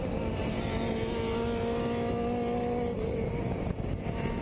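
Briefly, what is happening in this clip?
Unipower GT race car's BMC A-series four-cylinder engine heard from inside the cockpit at racing speed, its pitch rising and falling with the throttle.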